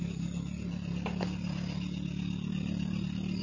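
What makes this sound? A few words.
motor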